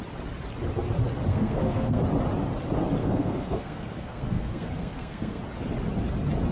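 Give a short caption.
Steady rain with rolling thunder.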